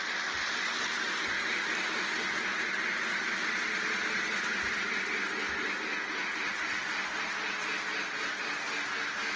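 Polar Express O-gauge model train running on its track: a steady rolling rumble of wheels on rail with a constant motor hum.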